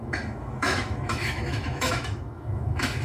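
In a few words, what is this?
knife chopping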